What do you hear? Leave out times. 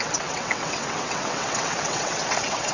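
Thin slices of green banana sizzling and crackling in hot cooking oil, the sizzle jumping up as they go in.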